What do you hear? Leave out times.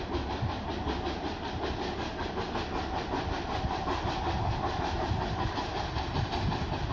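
ČSD class 423.0 steam locomotive 423.0145 working hard up a grade, still some way off.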